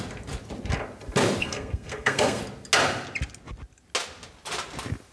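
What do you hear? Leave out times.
Drill boring out aluminum rivets in a riveted aluminum floor panel, in several short bursts as the bit cuts through the rivet heads.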